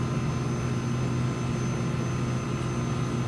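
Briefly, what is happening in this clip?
Steady low electrical hum with a faint hiss underneath, and a few faint clicks.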